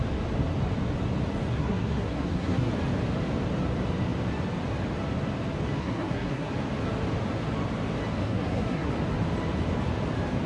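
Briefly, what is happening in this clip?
Ocean surf breaking and washing up a sandy beach: a steady, unbroken rushing noise.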